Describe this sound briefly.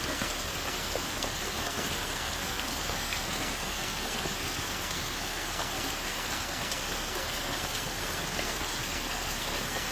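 Heavy rain falling steadily, heard from inside a camper, with an occasional louder drop.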